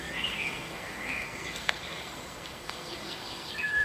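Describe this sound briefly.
Songbirds singing, short chirping phrases and fast trills coming again and again over faint outdoor background noise.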